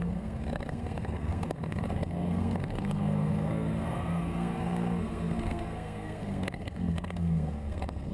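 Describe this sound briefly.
Motorcycle engine heard from the bike itself, running at speed around a tight track.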